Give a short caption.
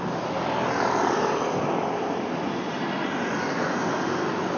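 City street traffic: cars passing one after another, each swelling up and fading away over a steady road hum, with a couple of brief clicks.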